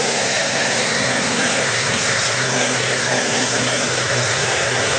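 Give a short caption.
Ford tractor's diesel engine running hard and steady under load, pulling a tractor-pulling brake sled, its pitch holding level.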